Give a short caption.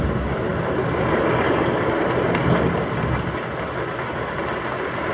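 Steady rain falling.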